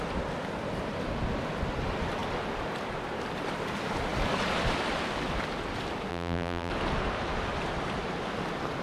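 Surf washing in over the beach in the shallows, one wash swelling louder about halfway through, with wind buffeting the microphone as a low rumble.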